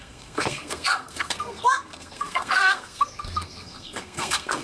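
A chicken flapping its wings and squawking in irregular bursts as it is chased and grabbed at, starting about half a second in.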